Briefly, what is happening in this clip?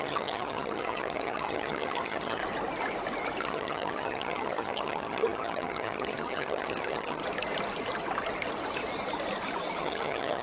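Shallow stream running steadily over rocks, a constant trickling wash of water.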